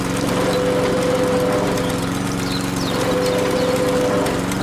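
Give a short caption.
Miniature belt-driven sugarcane roller juicer and its toy engine drive.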